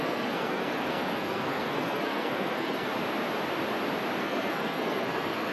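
Loud steady static hiss from a handheld FM radio's speaker on the ISS repeater channel, with no voice in it. It comes in abruptly and cuts off just as abruptly.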